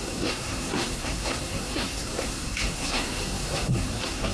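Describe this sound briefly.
A person chewing a crunchy mouthful close to the microphone.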